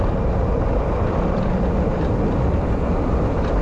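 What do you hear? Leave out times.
Steady rush of wind on the microphone mixed with the fat tyres of a Foes E-Ticket full-suspension bike rolling down a dirt road, with a few faint clicks from the bike and gravel.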